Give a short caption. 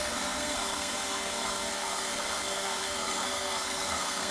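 Bosch IXO cordless screwdriver's small electric motor running steadily at full speed, driving a wood drill bit through the side of a thick plexiglas (acrylic) bowl.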